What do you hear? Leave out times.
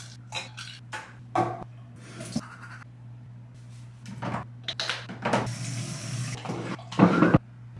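Household clatter of things being handled at a bathroom sink.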